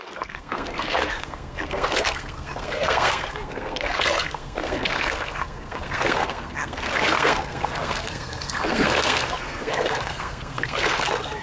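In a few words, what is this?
sea lions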